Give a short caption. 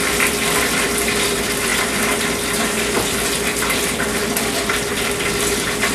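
Bacon-wrapped chicken sizzling in a countertop rotisserie oven.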